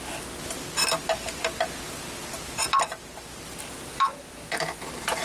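About eight sharp metal clinks and taps, irregularly spaced, from the steel parts of a pull-type truck clutch being turned and its throwout-bearing gap checked with a steel half-inch adjusting rod.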